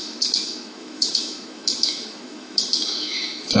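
About eight short sharp clicks, mostly in close pairs, each placing a dot with the pen tool of an interactive whiteboard program.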